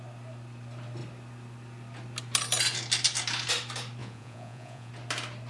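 Quarters clinking and sliding against each other on a coin pusher's playfield, a quick cluster of metallic clinks a little past halfway and one more near the end, over the machine's steady low hum.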